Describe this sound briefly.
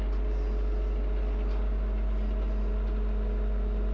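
Tractor engine running at a steady speed while driving, heard from inside the closed cab: a constant, unchanging drone with a few steady held tones.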